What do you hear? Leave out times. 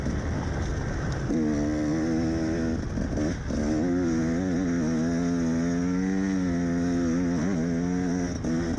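Off-road dirt bike engine being ridden hard, revs rising and falling constantly with the throttle and gear changes.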